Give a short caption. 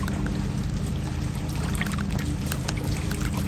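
Lake water lapping and trickling with scattered small splashy ticks, over a steady low background hum.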